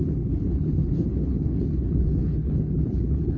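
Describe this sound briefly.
Steady low rumble of engine and airflow noise inside the cabin of an Airbus A320neo with Pratt & Whitney PW1100G geared turbofans, on approach.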